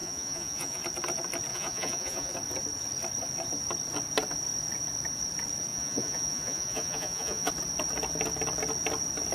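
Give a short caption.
Scattered light taps and clicks.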